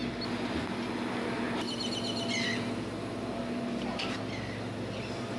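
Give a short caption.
Boat engine running with a steady hum. Birds call over it.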